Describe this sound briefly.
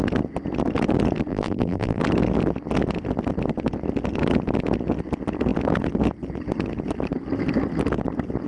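Wind buffeting the microphone, a rough, fluctuating rush broken by many short knocks and rattles.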